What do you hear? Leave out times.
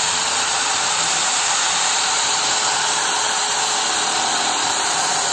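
Corded electric drill boring through the flattened end of a metal pipe.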